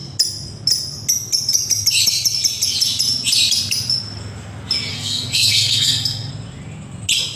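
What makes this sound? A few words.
lovebird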